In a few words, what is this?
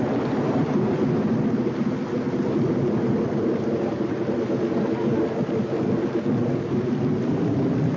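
water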